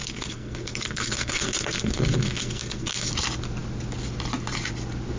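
Foil wrapper of a Japanese Pokémon card booster pack crinkling and being torn open, in many irregular sharp crackles. The crackling thins out in the last couple of seconds as the cards are handled.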